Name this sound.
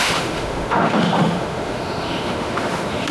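hive tool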